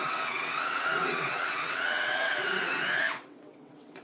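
Cordless electric wine opener's motor whining as it works the corkscrew into and out of a wine bottle's cork, its pitch wavering and climbing slightly before it cuts off suddenly a little over three seconds in.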